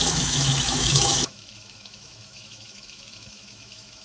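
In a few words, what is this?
water tap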